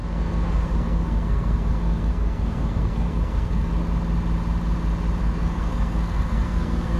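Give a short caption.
Sailboat's engine running steadily under motor, a constant low hum heard from inside the cabin.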